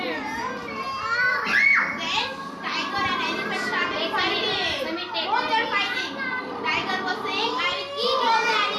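A room full of young children chattering and calling out at once, many overlapping voices, with a high rising squeal about one and a half seconds in.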